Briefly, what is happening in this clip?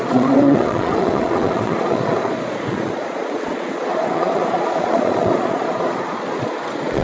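Steady rolling and wind noise from an electric-assist bicycle riding along a paved street.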